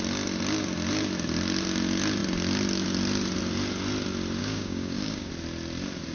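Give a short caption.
RC model plane's Super Magnum XL four-stroke glow engine and propeller running on the ground. It runs steadily.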